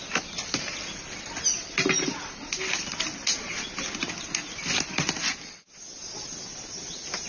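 Irregular clicks and knocks from a small open wood fire, with sticks and a pan being handled on it, and a brief bird chirp about one and a half seconds in. After a cut about five and a half seconds in there is only a quieter, steady hiss.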